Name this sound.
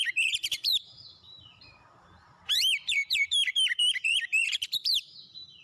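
magpie-robin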